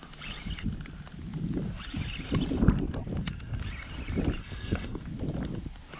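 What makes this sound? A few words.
fishing reel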